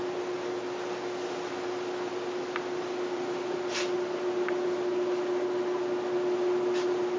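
Steady room hum with one held tone over an even hiss, broken by four light clicks or taps, the loudest about three and a half seconds in.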